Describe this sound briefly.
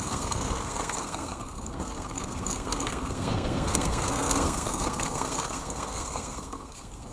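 Mountain bike riding fast down a dirt trail: wind rushing over the camera's microphone and tyres rolling on dirt, with scattered clicks and rattles from the bike. The rushing swells louder in two stretches.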